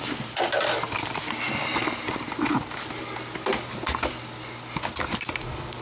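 Scattered sharp clicks and light knocks, with a quick cluster near the end, as the plastic box of an AquaClear hang-on-back aquarium filter and a bottle brush are handled and set down in a bathroom sink.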